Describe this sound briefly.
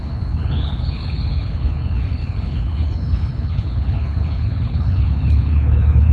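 Backyard outdoor ambience: a few faint bird chirps and a steady high whine over a constant low rumble.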